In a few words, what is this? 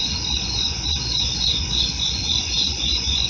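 cricket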